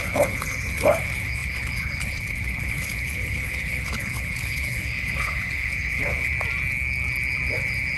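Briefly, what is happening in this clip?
Otters feeding on fish.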